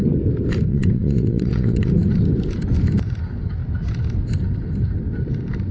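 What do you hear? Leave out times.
Steady low rumble of a bicycle rolling along a paved path, heard from the moving bike, with scattered light clicks and rattles.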